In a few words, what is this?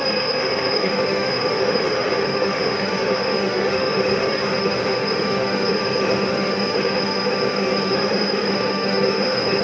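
lathe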